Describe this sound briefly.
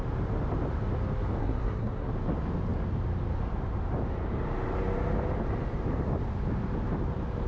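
Mercedes-Benz SL65 AMG's 6.0-litre twin-turbo V12 running on the road, with steady engine and road noise.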